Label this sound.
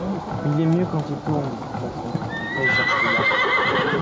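horse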